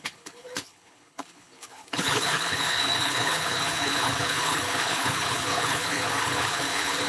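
Philips countertop blender starting suddenly about one and a half seconds in and then running steadily with a high whine, blending chopped ginger with water. Before it starts, a few clicks and knocks as the plastic jar is seated on the base.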